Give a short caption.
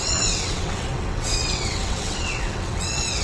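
A kitten mewing over and over.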